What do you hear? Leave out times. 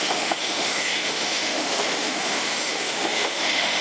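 Class 52 'Western' diesel-hydraulic locomotive D1010 and its twin Maybach engines running under power at the head of a train, heard from an open coach window behind it together with rail noise and wind rush. A high whine holds steady.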